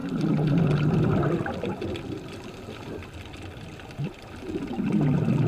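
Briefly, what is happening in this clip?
Scuba exhaust bubbles from a regulator, heard underwater.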